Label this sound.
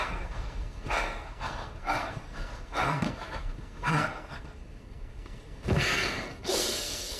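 breathing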